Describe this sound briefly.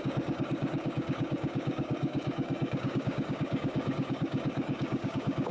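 The engine of a motorized outrigger fishing boat running steadily under way, loud and close, with fast, even firing pulses.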